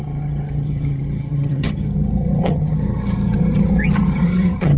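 Toyota sedan's engine idling steadily, getting louder about two seconds in, with a few sharp knocks, the loudest near the end.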